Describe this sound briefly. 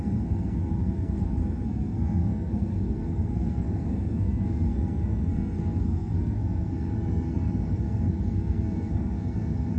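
Boeing 737-800's CFM56-7B turbofan engines at take-off thrust, heard from inside the cabin during the take-off roll.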